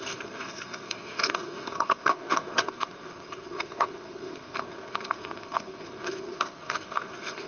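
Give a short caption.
Hard plastic pieces of a Twist Ball spherical puzzle being fitted and pressed together by hand: irregular sharp clicks and snaps, some in quick clusters, over light plastic rubbing and rattling.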